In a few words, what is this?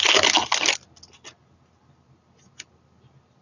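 card pack wrapper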